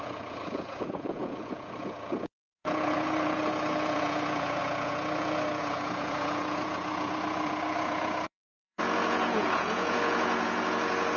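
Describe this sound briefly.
Diesel engine of a Case backhoe loader running with a steady hum as it pushes a floating dock section into the water.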